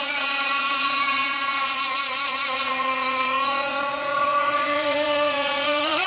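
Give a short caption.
RC speedboat's 7316 motor running at high speed, a steady whine with many overtones.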